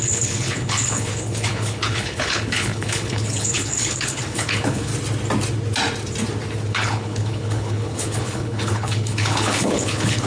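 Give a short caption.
Dog claws clicking and tapping on wooden stair treads over a steady low hum.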